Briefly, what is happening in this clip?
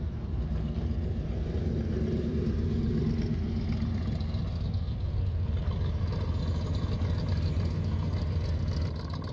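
Sports-car V8 engines rumbling low as they drive slowly past.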